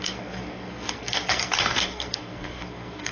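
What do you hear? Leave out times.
Oracle cards being handled and shuffled.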